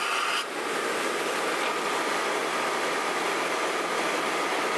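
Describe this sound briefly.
Ditch Witch JT2720 directional drill running during a pipe-bursting pullback.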